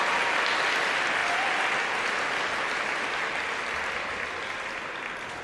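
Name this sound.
applause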